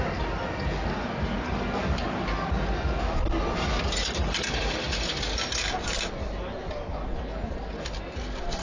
Soundscapes > Urban
Las Vegas Casino Slot Machines 2
Typical Las Vegas Casino Slot Machines sound.
slot-machine, slots